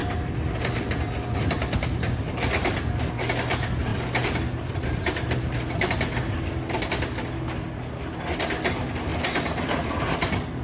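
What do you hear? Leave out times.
Komatsu hydraulic excavator's diesel engine running steadily with a hydraulic whine, under many sharp knocks and crashes of building debris being broken and moved during demolition.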